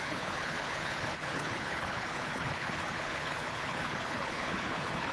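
Fire engines running, pumping water on a fireground: a steady, even rush of noise that does not change.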